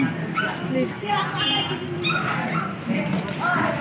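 A black Labrador–German shepherd mix dog whimpering in several short, high whines while being soaped during a bath.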